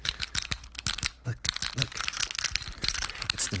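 Rapid, dense clicking and crackling from a plastic action figure handled and tapped close to a microphone. A man's voice comes in near the end.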